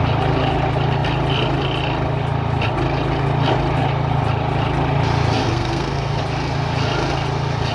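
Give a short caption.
Walk-behind stump grinder with a DuroMax gas engine running steadily while its cutter wheel grinds into a tree stump, throwing wood chips and dirt.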